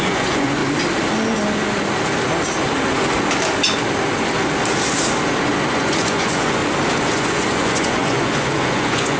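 Steady, loud roar of a commercial kitchen's extraction and equipment fans, with a few light clicks and clinks from work at the counter.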